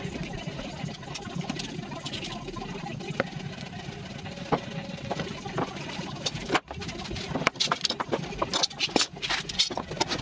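Hand sanding a carved white oak door pull with a sanding block: scratchy rubbing strokes with scattered knocks and taps, over a steady low hum.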